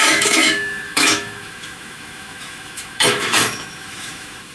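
Metal clattering as the sheet-metal cover of a Bendix 18804-1A aircraft compass coupler is lifted off and the metal chassis is handled and stood on end on the bench: a burst of clatter with ringing, a second knock a moment later, and another clatter a little past halfway.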